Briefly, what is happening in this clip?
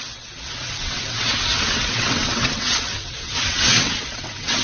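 Sponges squeezed in a bucket of sudsy pine-cleaner water, the foam sizzling and crackling.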